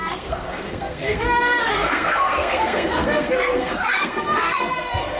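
Several young children's voices chattering and calling out over one another, getting busier and louder about a second in.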